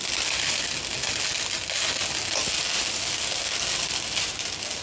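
Soy-sauced rice and vegetables sizzling in a kadhai over a high flame, tossed with a spatula. A steady hiss runs under uneven scraping strokes of the spatula against the pan.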